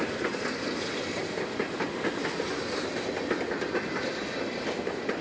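Empty coal cars of a freight train rolling past, a steady loud rumble of steel wheels on rail with repeated clickety-clack of the wheels over rail joints.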